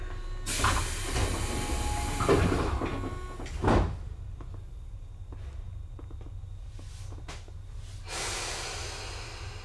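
Pneumatic sliding doors of a Tobu 9000-series train car closing: a hiss of air, then a loud thud as the doors shut about four seconds in. Another hiss of air comes near the end, over a steady low hum.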